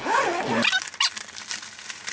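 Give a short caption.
Zipper of a vinyl carrying case being pulled open in about three long rasping pulls.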